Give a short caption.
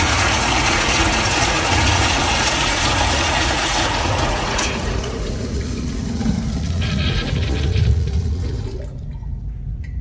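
Crane Plumbing toilet flushed by a chrome flushometer valve.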